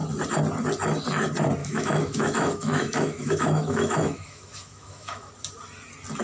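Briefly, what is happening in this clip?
Stone roller grinding wet pennywort leaves to a paste on a flat stone slab (shil-nora): rhythmic grinding strokes.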